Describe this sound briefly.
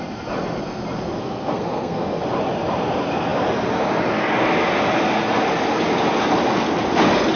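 Steel swing bridge turning shut, its wheels rumbling and squealing on the turning track.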